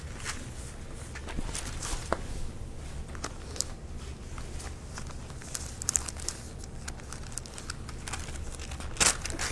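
Thin Bible pages being leafed through, rustling and crinkling with soft flicks, loudest about two seconds in.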